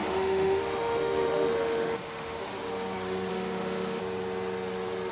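Bissell PowerForce Helix Turbo upright vacuum cleaner running with a steady motor hum and rush of air as it is pushed over a fabric sheet. About halfway through it suddenly becomes somewhat quieter.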